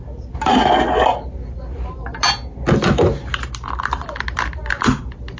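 Clicks and light knocks of a glass jar and its lid being handled, with a run of small ticks in the second half and two sharper clicks, about two seconds in and near the end. A short breathy rustle comes about half a second in.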